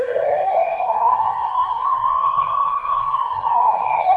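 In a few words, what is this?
siren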